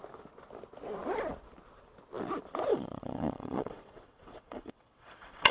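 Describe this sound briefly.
Zipper on a nylon tactical backpack being pulled shut in several rasping strokes, with the pack's fabric rustling as it is handled.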